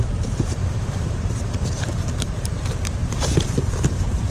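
Cardboard boxes and junk being handled in a trash pile: scattered rustles, scrapes and light knocks over a steady low rumble.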